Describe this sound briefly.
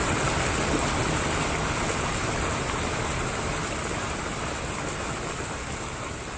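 Steady rushing background noise with no clear tone or rhythm.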